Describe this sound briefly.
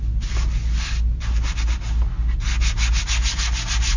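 A hand rubbing a Chalk Couture silk-screen transfer back and forth over a fuzz cloth in fast, scratchy strokes. The strokes come in spells with short pauses. This is 'fuzzing', which takes down the adhesive tack of the transfer.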